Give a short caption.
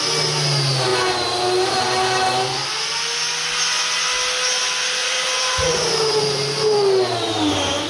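Eibenstock EOF 100 electric paint stripper running as its cutter head strips paint and varnish off pine boards.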